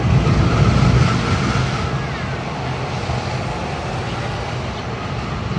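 Motorcycle engine passing and fading, over a steady low engine hum.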